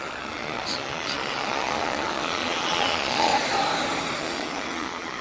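Road traffic: a car going by, its tyre and engine noise swelling around the middle and fading again toward the end.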